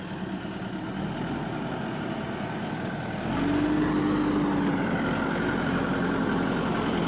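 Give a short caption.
JCB 3DX backhoe loader's four-cylinder diesel engine running steadily, growing louder as the machine comes close.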